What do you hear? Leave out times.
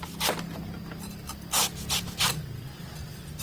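Cleaver chopping into the soft white husk of a young coconut on a wooden chopping stump, in irregular runs of sharp strokes with short pauses between them.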